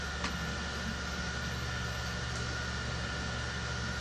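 Steady background hum and hiss of room noise, with one brief click about half a second in.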